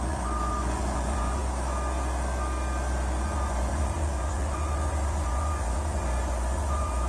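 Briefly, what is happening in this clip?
Caterpillar AD30 underground articulated haul truck reversing onto a lowboy trailer: its back-up alarm beeps steadily over the low running of its diesel engine. The engine note swells now and then as it is throttled up.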